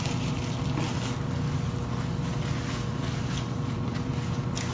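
Soft chewing and mouth sounds of someone eating a mouthful of food, with a few faint clicks, over a steady low hum.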